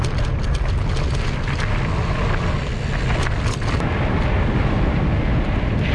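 Wind buffeting an action camera's microphone with a loud, steady rumble, and a rapid run of sharp clicks and rattles through the first four seconds, fewer after.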